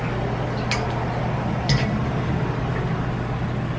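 Two light clicks of spoons against ice-cream tubs, about one and two seconds in, over a steady low hum.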